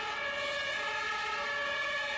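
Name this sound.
siren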